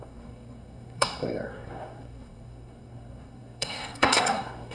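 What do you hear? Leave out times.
Metal spoon clinking against a glass mixing bowl.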